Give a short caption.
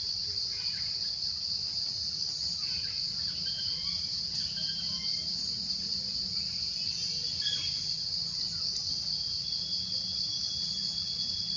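Steady, high-pitched insect chorus over a low background rumble, with a few short chirps.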